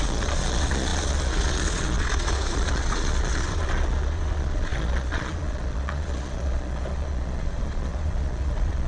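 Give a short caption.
A steady low rumble of a car and wind on the microphone.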